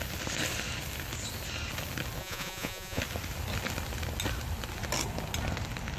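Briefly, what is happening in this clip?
Wood campfire crackling under a wire grill.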